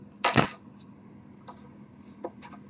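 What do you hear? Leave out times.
A few sharp metallic clicks and light clinks from a small engraved metal pet ID tag and its ring as they are handled.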